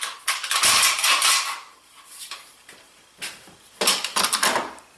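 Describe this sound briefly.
Hands working metal clamps against a wooden board on a workbench: clatter, clicks and scraping of clamp parts and wood against the aluminium rail, in bursts with short quieter pauses, while a spliced board is clamped up.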